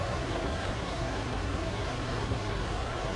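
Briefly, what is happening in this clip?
Gatwick airport people mover, a driverless rubber-tyred shuttle train, heard from inside the car while running along its guideway: a constant rumble with a steady multi-tone whine from the vehicle.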